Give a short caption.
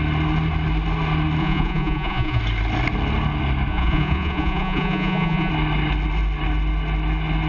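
ATV engine running steadily at trail pace, its pitch dipping as the throttle eases and climbing again a few times.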